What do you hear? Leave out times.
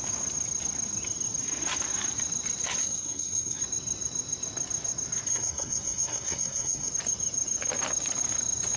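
Night insects calling steadily, a high, rapidly pulsing chirr that keeps on without a break. A few faint knocks and clicks sound now and then over it.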